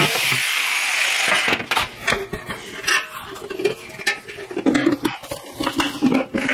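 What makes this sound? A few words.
jigsaw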